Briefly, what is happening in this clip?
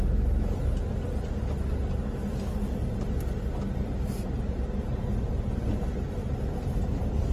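Car on the move: a steady low rumble of engine and road noise, swelling now and then, with a few light clicks and knocks.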